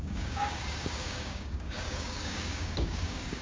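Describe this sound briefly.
Paint edging pad wiped along a wooden cabinet face frame.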